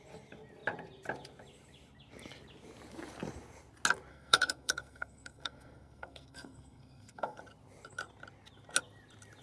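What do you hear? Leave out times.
Scattered clicks, clinks and knocks of hand work on an electric radiator fan and its plastic housing as they are taken apart, with a few sharper knocks among lighter rattling of small parts.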